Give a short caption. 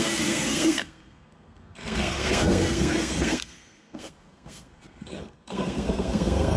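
Power drill running in bursts: two short runs with the motor speed rising and falling, a few clicks.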